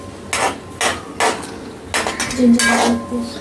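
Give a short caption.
A spoon clanking and scraping against a metal wok while stirring chopped onions in melted butter.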